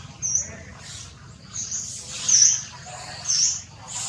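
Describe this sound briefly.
Small birds chirping.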